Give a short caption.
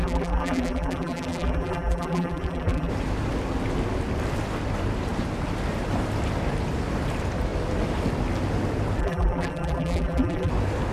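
Engines of passing water buses and motorboats running with a steady low hum, over the rushing noise of the churned-up canal water and wash.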